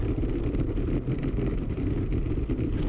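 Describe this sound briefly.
Steady rushing wind and rolling noise of a moving bicycle, picked up by a camera riding on the bike, with no gaps or changes.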